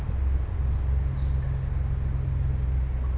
Kupiškis, Lithuania, under the bridge
Standing under the bridge
Kupiškio rajono savivaldybė, Panevėžio apskritis, Lietuva, September 2022